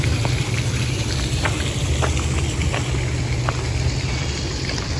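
Outdoor water ambience: a pond's spray fountain splashing steadily over a low steady hum, with short high chirps every second or so.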